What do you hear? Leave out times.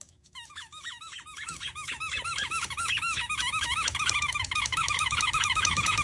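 Plastic toilet seat squeaking as a dog rocks and pushes on it over carpet.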